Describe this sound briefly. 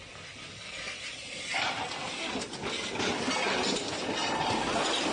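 A shrink-wrapped, palletised machine on small rollers being pushed across the floor.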